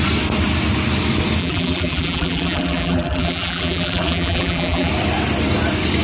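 A small minivan driving past on wet paving, its tyre hiss swelling about three and a half seconds in, over a steady low outdoor rumble with a faint steady hum.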